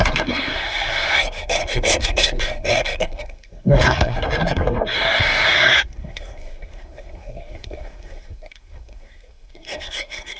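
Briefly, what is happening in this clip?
Hand scraper rasping hard marine growth off a boat propeller's blades underwater, in quick repeated strokes, heard through the water.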